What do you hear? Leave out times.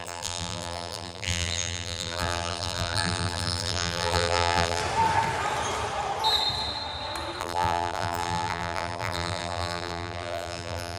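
Basketball bouncing on a hardwood gym floor during play, with players' voices calling out, echoing in a large gym.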